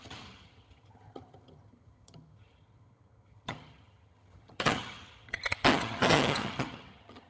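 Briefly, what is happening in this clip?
Hammer blows on the steel yoke of a Land Rover propshaft universal joint, knocking the needle-bearing caps out to remove the worn joint.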